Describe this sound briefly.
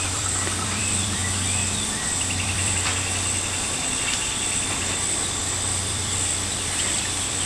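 Outdoor insect chorus.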